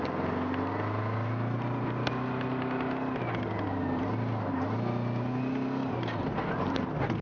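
Old dump truck's diesel engine heard from inside the cab, pulling away through the gears. Engine speed climbs, drops at a gear change about three seconds in, climbs again, and drops at another shift near the end.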